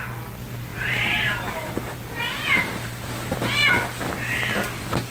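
Bengal kitten mewing: about five short, high mews roughly a second apart, with a single sharp click near the end.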